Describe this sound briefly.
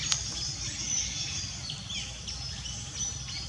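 Outdoor ambience of birds chirping and calling repeatedly in short high notes.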